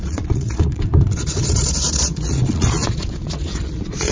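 Fingernails scratching and picking at the plastic shrink wrap on a cardboard box, with rustling crinkles of the film in bursts, strongest around two seconds in and again near the end.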